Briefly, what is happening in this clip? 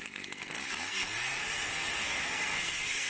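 Mitsubishi T170 two-stroke brush-cutter engine (33 cc, 37 mm bore, top-mounted fuel tank) running loud.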